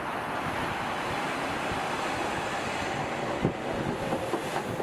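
Budd 2600-series CTA 'L' rapid-transit train pulling into the station, with a steady running rumble from the cars. A faint whine falls in pitch as the train slows. From about three and a half seconds in, the wheels click over the rail joints as the cars pass close by.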